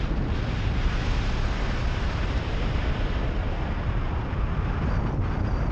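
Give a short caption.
A car driving along a gravel road: steady tyre and road noise mixed with heavy wind buffeting on the microphone.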